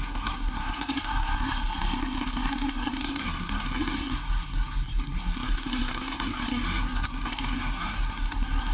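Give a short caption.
Enduro motorcycle engine running hard along a trail, revving up and easing off again and again as the throttle works over rough ground.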